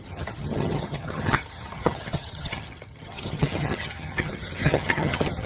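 Footsteps crunching and crashing through dry leaf litter and underbrush, with rustling and irregular knocks against the microphone, starting suddenly.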